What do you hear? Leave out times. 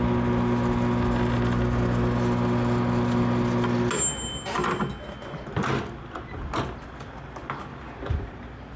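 Microwave oven running with a steady electrical hum from its magnetron and high-voltage transformer, heating normally with a freshly fitted mica waveguide cover.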